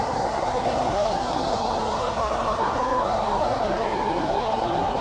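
Winter storm wind blowing steadily, a dense rushing noise whose higher hiss swells and eases slowly.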